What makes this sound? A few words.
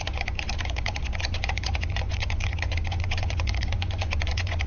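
keyboard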